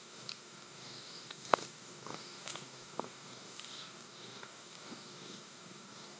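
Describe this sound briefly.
A baby animal hiccupping.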